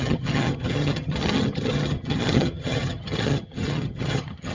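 Buck saw cutting through a dead wooden pole in quick, even back-and-forth strokes, roughly three or four a second, as the butt end is squared off.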